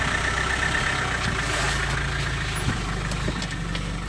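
Safari vehicle's engine idling steadily, with a few faint knocks near the middle.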